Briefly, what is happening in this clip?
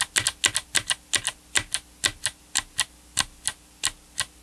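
A Kailh Crackle Ice Box clicky switch with a POM housing, mounted on an FR4 plate, pressed and released one key at a time. Each press gives a sharp click.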